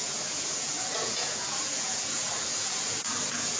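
Eggs being cracked for the pan: a string of sharp taps and cracks of eggshell, with a quick cluster of three a little past three seconds in. A steady hiss runs underneath.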